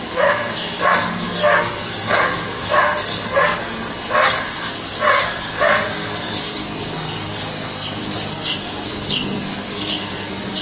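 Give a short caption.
A dog barking.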